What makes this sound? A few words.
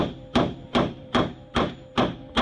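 hammer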